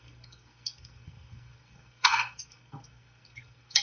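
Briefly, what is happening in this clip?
Metal tongs and a wooden spoon clinking and scraping against an earthenware clay pot as chicken pieces are moved around.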